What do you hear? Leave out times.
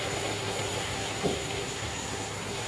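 Heavy-truck diesel engine running steadily while the tri-axle dump truck's raised dump box is lowered.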